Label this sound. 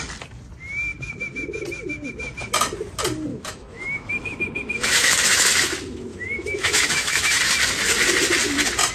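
pigeon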